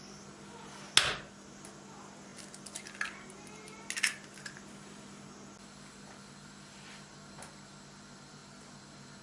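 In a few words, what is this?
spoon on bowl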